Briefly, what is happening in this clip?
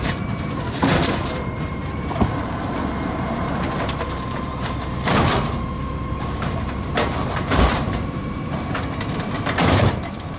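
Natural-gas automated side-loader garbage truck at work: its lift arm grips and dumps yard-waste carts over a steady whine from the hydraulics, with repeated sharp knocks and bangs of cart and arm. The truck's engine runs underneath.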